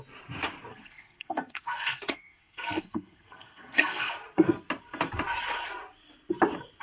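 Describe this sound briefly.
Glass cups and metal and glass serving trays being set down and slid into place on wooden boards: a run of irregular clinks, knocks and scrapes.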